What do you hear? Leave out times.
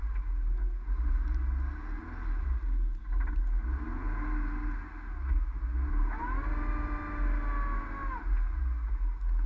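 Car engines and traffic on snowy roads under a heavy low rumble of wind buffeting the microphone.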